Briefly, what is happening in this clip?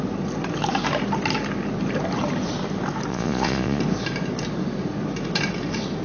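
A spoon stirring rose sharbat with ice cubes in a bowl: liquid swishing, with scattered sharp clinks of ice and spoon, over a steady low hum.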